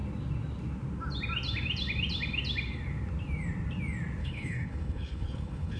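A songbird singing: a quick run of repeated chirping phrases, followed by several slower whistles that slide down in pitch, over a steady low outdoor rumble.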